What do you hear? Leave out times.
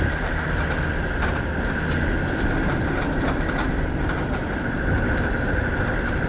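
Land Rover Defender TD5 90 driving over a rough, stony dirt track. Its five-cylinder turbodiesel runs steadily under a constant high whine, with frequent knocks and rattles from the body and suspension over the bumps.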